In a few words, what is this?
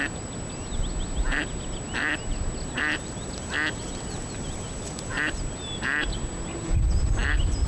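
duck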